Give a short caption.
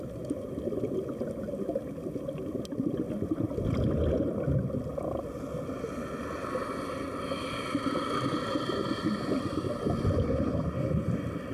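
Air bubbling out of surface-supplied diving helmets, heard underwater: a continuous low gurgling rush that swells now and then.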